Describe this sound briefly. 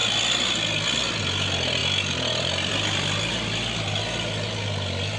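Toyota Land Cruiser FJ40 hardtop's engine running as the truck, loaded with oil palm fruit bunches, drives away up a rutted mud track, growing steadily fainter.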